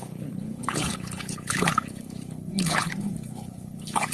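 Shallow river water splashing and dripping in a few short splashes as hands work through the muddy riverbed gathering clams.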